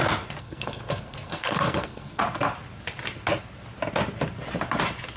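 Irregular plastic clicks and taps as the long wand is fitted and pressed onto the upright body of a Dyson Ball Animal 2 vacuum cleaner. The loudest knock comes about one and a half seconds in.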